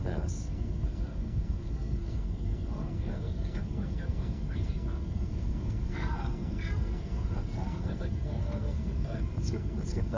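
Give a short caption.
Steady low rumble in the cabin of a Boeing 737-700 taxiing on the ground, its CFM56-7B engines at idle thrust, with scattered faint clicks.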